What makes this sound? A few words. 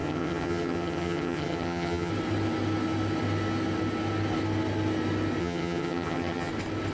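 backhoe loader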